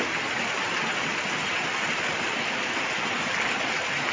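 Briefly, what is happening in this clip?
Heavy monsoon rain and runoff splashing steadily onto shallow floodwater, an even hiss of water.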